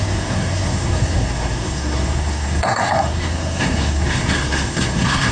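Metal spoon clinking sharply against a stainless steel pot about halfway through, with a brief ring, then a run of smaller clicks and scrapes as sliced mushrooms are stirred in the pot, over a faint steady sizzle of the frying pan contents.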